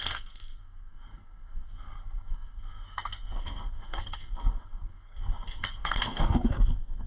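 Footsteps crunching and rustling through dry ground cover, irregular and denser in the second half, over a steady low rumble.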